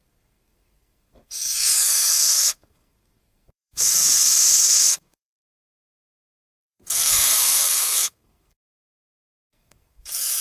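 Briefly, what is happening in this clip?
Madagascar hissing cockroach hissing, air forced out through the breathing holes along its abdomen.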